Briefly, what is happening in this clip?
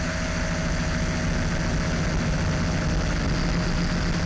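LaTrax Alias quadcopter's four motors and propellers whining steadily, heard through its onboard camera. The pitch steps up slightly a few times.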